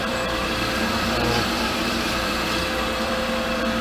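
Startrite H325 metal-cutting band saw running idle, its 1.5 kW three-phase motor and gear drive turning the blade with a steady hum and a few steady tones.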